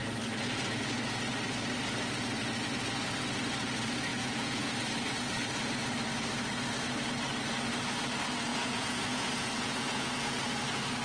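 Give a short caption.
Deutz-Fahr StarLiner 4045H combine harvester running under load while threshing grain: a steady, continuous engine and machinery drone with several fixed humming tones.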